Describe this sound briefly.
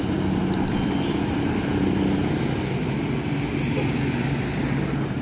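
Bus engines and road traffic.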